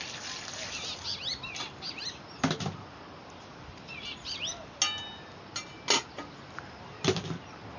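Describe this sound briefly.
Small birds chirping and twittering on and off, with several sharp knocks.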